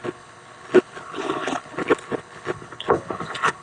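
A sip of hot energy drink slurped from a ceramic bowl, heard as a short slurp about one and a half seconds in, then a short sharp sound near three seconds and a few small mouth sounds. A faint steady electrical hum runs underneath.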